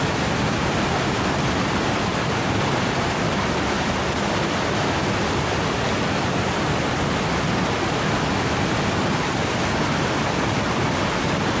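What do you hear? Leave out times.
Waterfall heard at close range, a steady, unbroken rush of water plunging onto rock and splashing into a shallow pool.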